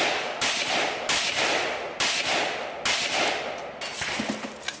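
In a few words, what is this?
rifle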